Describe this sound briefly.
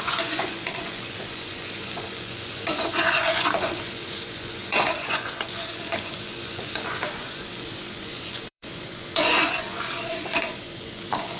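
Oil sizzling in a frying pan while a metal slotted ladle stirs and scrapes against the pan, scooping out fried onion, curry leaves and green chillies.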